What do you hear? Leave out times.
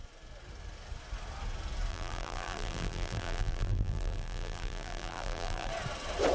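A large outdoor crowd of horsemen and spectators.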